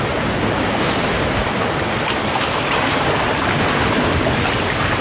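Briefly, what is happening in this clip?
Sea surf washing in and breaking among large boulders on a rocky shore: a continuous rush of water that swells louder now and then as waves come in, with wind buffeting the microphone.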